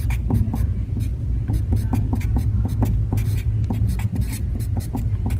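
Felt-tip marker writing on paper: faint, quick scratching strokes and light taps as an equation is written out.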